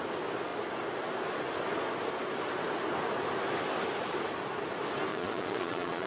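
Ocean surf washing and breaking over shoreline rocks in a steady, continuous rush.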